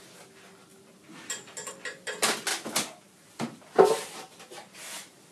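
A metal hard disk drive being handled and turned around: a run of clattering knocks, the loudest about three and a half seconds in.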